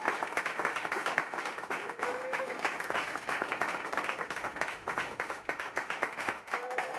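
An audience of schoolchildren applauding, a steady patter of many hands clapping.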